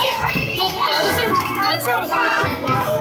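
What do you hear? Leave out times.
Many young children's voices chattering and calling out over one another.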